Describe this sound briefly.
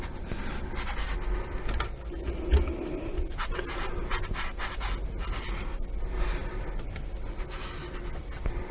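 Sponge applicator of a bottle of liquid black shoe polish scrubbed in quick repeated strokes over the textured black covering of a portable radio's case, a dry scratchy rubbing.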